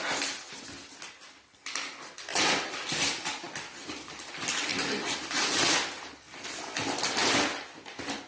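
Rustling and crinkling of a gift bag and its wrapping as a present is pulled out, with one sharp crackle about two and a half seconds in.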